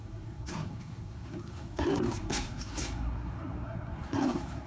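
Laundry being hung on a line: two short sounds of clothes and hangers being handled, about two seconds apart, the first the louder.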